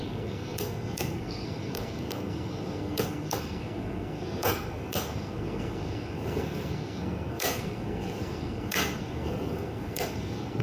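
Small magnetic balls clicking sharply against each other as slabs of them are handled and snapped into place: about a dozen separate clicks at irregular intervals, then a second-long rushing clatter near the end.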